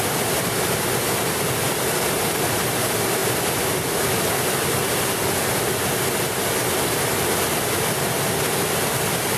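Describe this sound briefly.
Whitewater pouring over a rock ledge, heard close up: a loud, steady rush of water.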